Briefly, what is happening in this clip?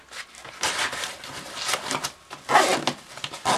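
Fabric of a tactical backpack rustling and rubbing as hands press and pull at its pouches and straps, with several short, sharp rasps.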